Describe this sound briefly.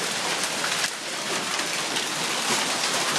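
Nickel- to quarter-sized hail pelting down with heavy rain: a dense, steady clatter of countless small impacts, like popcorn.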